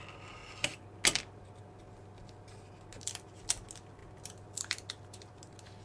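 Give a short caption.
A craft knife and steel ruler working a thin plastic gel filter sheet on card.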